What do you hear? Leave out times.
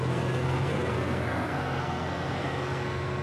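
Modified pulling pickup truck's engine at full throttle hauling a weight sled, its pitch wavering as the tyres spin.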